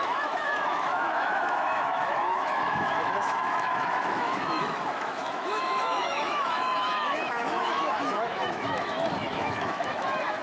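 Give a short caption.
Many voices shouting and cheering at once at a rugby match, high-pitched calls and yells overlapping one another.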